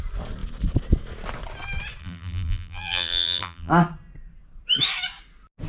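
Sheep bleating: three short calls about three, four and five seconds in, the middle one pitched and rising slightly. A sharp knock near the end.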